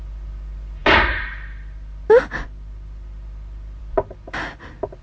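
A girl's breathy sigh, then a short gasping sob a second later. Near the end come several faint, irregular knocks.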